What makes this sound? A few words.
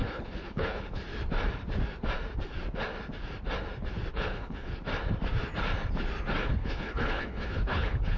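footsteps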